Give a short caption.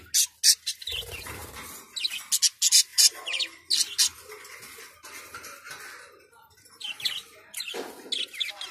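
Parrot calling in short, sharp chirps and squawks, repeated at irregular intervals with brief pauses between them.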